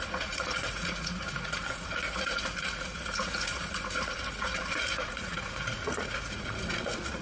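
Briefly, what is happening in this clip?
Mackerel fillet sizzling in oil in a frying pan.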